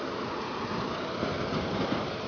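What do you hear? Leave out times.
Fire apparatus diesel engines idling on scene: a steady running noise with a low rumble.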